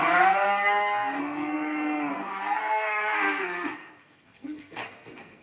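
Young beef cattle mooing: two long moos run together, about four seconds in all, followed by a couple of light knocks near the end.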